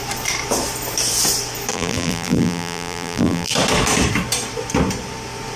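Hands fitting the touchscreen cable and its connector inside an opened SLE 5000 infant ventilator: a scatter of light clicks, taps and handling knocks, busiest about two seconds in and again around four seconds in.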